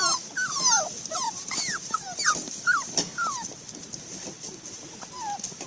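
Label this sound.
puppy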